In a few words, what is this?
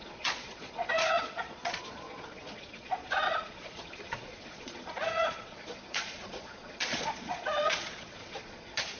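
chicken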